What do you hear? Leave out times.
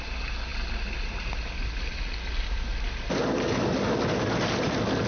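Wind buffeting the microphone and water rushing past the hull of a sailboat under way.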